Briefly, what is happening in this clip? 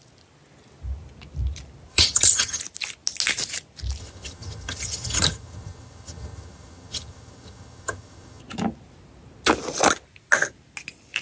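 Hands squeezing, poking and stretching glitter slime and clear jelly slime: irregular sticky crackles, pops and squishes.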